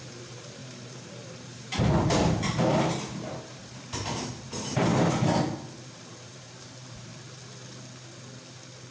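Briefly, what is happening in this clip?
Chicken gizzards bubbling and sizzling in their spiced liquid in an earthenware pot on a gas stove as the liquid cooks down, a steady hiss with a steel spoon stirring and tapping against the pot now and then.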